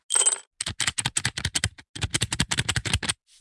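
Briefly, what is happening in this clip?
Chalk scratching on a blackboard in runs of quick, short strokes, broken a few times by brief silences.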